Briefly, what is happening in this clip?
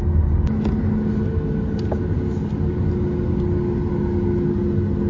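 Cabin noise inside a Boeing 737 MAX 8 taxiing, with its CFM LEAP-1B engines running.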